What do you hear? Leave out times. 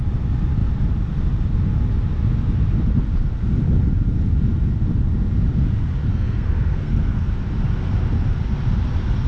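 Steady wind and road rumble on the microphone of a camera riding on a moving vehicle, with a faint, even engine drone underneath.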